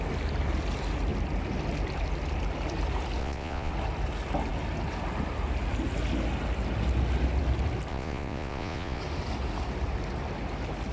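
Steady rush of a river current, with wind rumbling on the microphone.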